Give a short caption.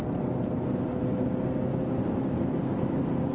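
Steady engine and tyre noise inside the cabin of a car driving at road speed.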